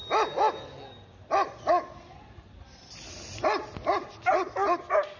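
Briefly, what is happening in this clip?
German shepherd barking in short bursts of two or three.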